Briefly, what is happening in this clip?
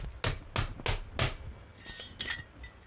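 A phone slammed angrily against a hard surface.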